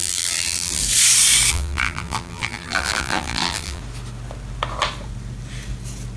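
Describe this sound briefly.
Tiny plastic beads poured from a clear plastic container onto slime.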